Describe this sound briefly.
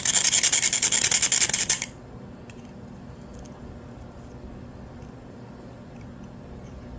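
A metal tool scraped hard against a rough stone, presented as pink diamond rough, in a scratch test of its hardness.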